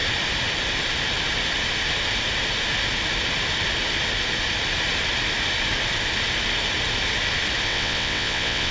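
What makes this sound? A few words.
stream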